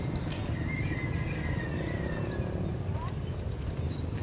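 Outdoor ambience: scattered short rising bird chirps and a longer falling call about one and a half seconds in, over a steady high insect whine and a low rumble.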